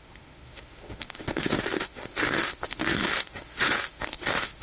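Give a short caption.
Close-miked crunching and chewing of square potato and sweet potato chips with closed lips: a steady crackle of small crunches.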